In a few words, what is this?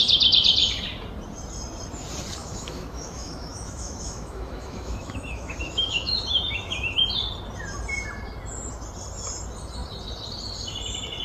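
bird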